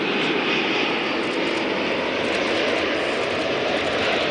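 Jet engines of a Boeing 787-8 Dreamliner landing and rolling out on the runway, a steady loud rush of engine and air noise.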